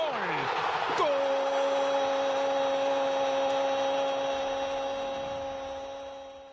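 Spanish-language TV commentator's long drawn-out goal call, "¡Gol!", held at one steady pitch for about five and a half seconds over stadium crowd noise. It comes after a quick falling phrase of commentary and cuts off abruptly near the end.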